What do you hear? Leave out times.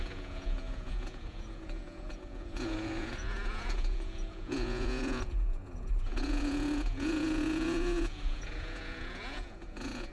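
Yamaha Banshee's two-stroke parallel-twin engine running under way, its pitch rising and falling again and again as the throttle and gears change. Wind noise rumbles on the helmet-mounted microphone.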